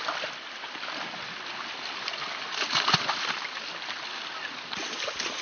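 Shallow river water running, with splashing from people wading through it; the loudest splash comes about three seconds in.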